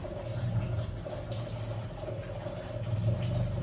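Steady low mechanical hum, like a motor or engine running.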